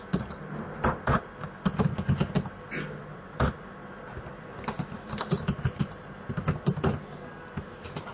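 Computer keyboard typing: irregular runs of keystrokes, a few quick clicks at a time, with short pauses between the runs.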